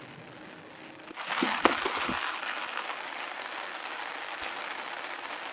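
Steady rain hiss on a nylon tarp overhead, coming in suddenly about one and a half seconds in, with a few brief knocks and rustles just as it starts.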